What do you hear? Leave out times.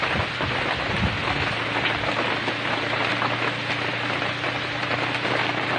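Heavy rain falling: a dense, steady hiss and patter of drops.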